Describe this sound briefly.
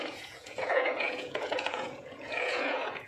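A metal ladle stirring rice, tomato masala and water in a pressure cooker: the liquid sloshes in swells, with a few clinks of the ladle against the pot.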